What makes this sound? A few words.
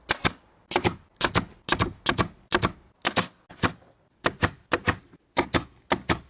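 staple gun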